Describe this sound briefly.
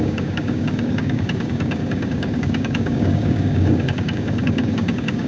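Hitachi SF-160KJS top-loading washing machine's motor and belt drive running under the tub, a loud steady low rumble with a rapid light ticking over it.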